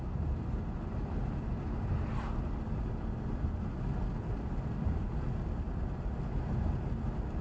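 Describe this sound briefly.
A car driving at highway speed, heard from inside the cabin: a steady low rumble of tyre and wind noise.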